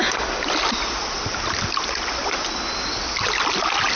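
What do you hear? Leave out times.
Hands splashing and sloshing in shallow stream water while moving stones, in irregular bursts, over the steady rush of the flowing stream.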